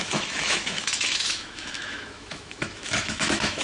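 A cardboard shoebox and its packaging being handled: scattered light knocks, taps and scrapes, with a quick run of sharper taps about three seconds in.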